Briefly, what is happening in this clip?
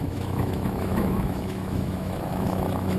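A motor's low, steady hum over wind noise on the microphone.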